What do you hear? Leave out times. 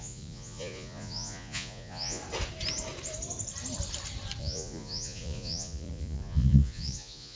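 A bird chirping over and over.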